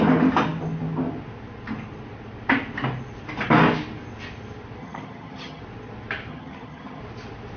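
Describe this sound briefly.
Hand truck loaded with stacked metal test weights clanking and rattling as it is tipped back and rolled off a steel floor-scale platform. A handful of separate knocks.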